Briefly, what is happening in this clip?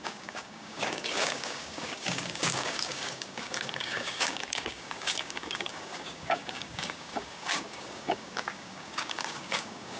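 Footsteps crunching over dry debris and undergrowth.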